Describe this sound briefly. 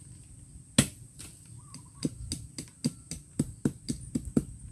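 A quick run of about a dozen short, sharp knocks or snaps.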